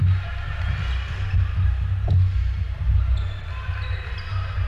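Several dull thuds of dodgeballs striking the floor and players, over a steady low rumble.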